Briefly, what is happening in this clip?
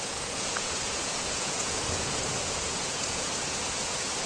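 River water rushing steadily over a low concrete weir.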